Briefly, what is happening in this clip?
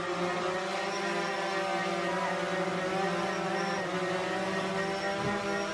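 DJI Phantom 4 Pro quadcopter's propellers and motors giving a steady buzzing hum while it hovers, holding a nearly even pitch.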